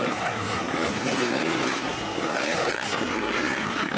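Several motocross bikes' engines revving at once, blending into one steady sound.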